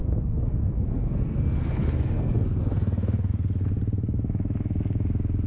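Wind buffeting the microphone and tyres rumbling on gravel as a mountain bike rolls downhill, with a motorcycle engine running steadily through the middle. A sharp click near the end.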